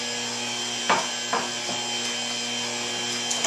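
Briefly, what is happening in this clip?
Electric stand mixer running steadily, its motor humming as it beats butter, sugar and eggs together.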